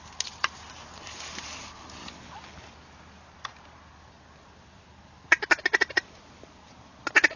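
Duck call blown in two quick runs of quacks, about eight in the first and four or five in the second, a second and a half apart: a hail to draw in ducks flying past. Before the quacking there are faint rustling of corn leaves and a couple of small clicks.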